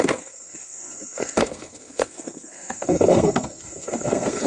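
A steady high insect drone, with a few sharp knocks in the first half and two louder bursts of rough rustling noise near the end.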